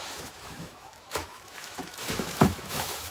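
Handling noise from packing: cardboard box flaps and plastic wrapping rustling, with a few knocks, the loudest about two and a half seconds in.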